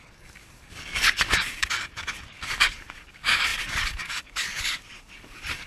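Footsteps crunching and sliding on loose volcanic scree and gravel while walking down a steep slope, an irregular series of gritty scrapes about a second apart.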